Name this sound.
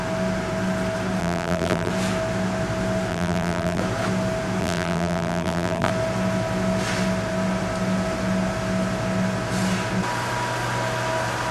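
machine hum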